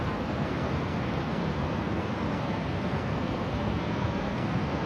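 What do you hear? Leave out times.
Loud, steady rush of river floodwater pouring over walls and railings in a torrent.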